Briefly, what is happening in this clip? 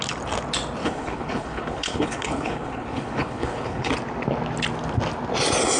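Eating at a table.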